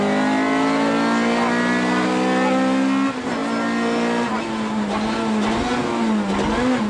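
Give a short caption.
Honda Civic rally car's engine heard from inside the cabin under hard acceleration.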